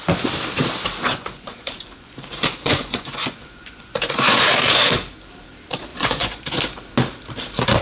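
A cardboard shipping box being opened by hand: the tape on top is worked loose and the flaps pulled open, with many small clicks, taps and cardboard rustles, and a rasping sound of about a second near the middle.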